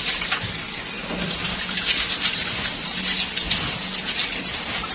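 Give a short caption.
Tap water running into a steel bowl in a stainless sink while hands rub and swish mung beans in the water to wash them, with irregular splashes and sloshing.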